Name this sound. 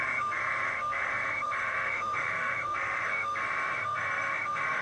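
buzz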